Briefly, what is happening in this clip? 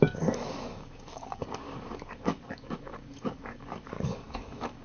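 A person biting and chewing fried chicken off a drumstick: faint, scattered crunches and wet chewing sounds.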